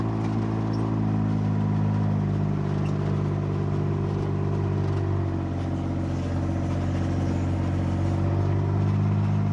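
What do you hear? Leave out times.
Kubota X1140 utility vehicle's three-cylinder diesel engine running under way. Its note steps down and back up a few times as the speed changes.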